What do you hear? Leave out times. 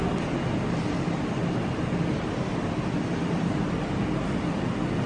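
Steady low rumbling drone with a hum running through it: the background noise of an indoor museum gallery.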